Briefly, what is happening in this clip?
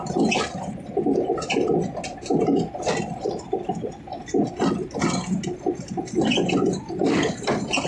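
Interior of a Mahindra Jeeto mini truck driving over a rough, potholed road.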